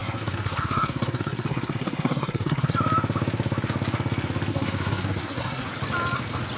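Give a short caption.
Water spraying from a garden hose onto leafy sunflower plants, over a low, steady, fast-pulsing motor throb. Short bird chirps sound a few times, two of them quick rising whistles.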